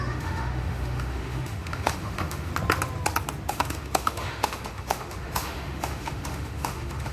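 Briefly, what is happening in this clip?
Horse hooves clip-clopping on a paved path as a pony walks past.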